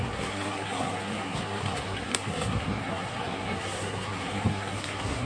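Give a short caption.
Plastic courier mailer bag crinkling and rustling as it is handled and opened by hand, with scattered sharp crackles over a steady low hum.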